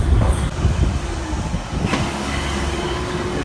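Low rumbling outdoor background noise that starts loud and fades over about two seconds. About one and a half seconds in it changes to a steady low hum with a faint high tone, and it cuts off just before the end.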